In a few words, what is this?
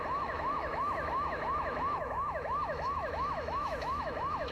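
siren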